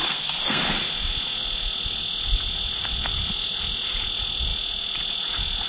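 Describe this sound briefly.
A steady high-pitched hiss with a few faint, soft ticks and rustles.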